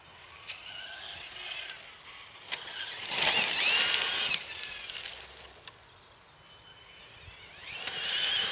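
Tenshock X812L electric motor of a Losi 8ight RC car whining as the car runs on the dirt track, its pitch rising and falling with throttle. It is loudest about three and a half to four and a half seconds in, as the car comes close, and quieter in between.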